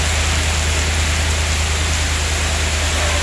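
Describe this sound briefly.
Heavy rain pouring steadily, a dense even hiss with a strong low rumble beneath it.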